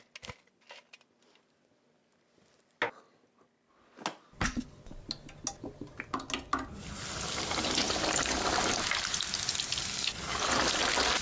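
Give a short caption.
A panko-breaded cutlet deep-frying in hot oil.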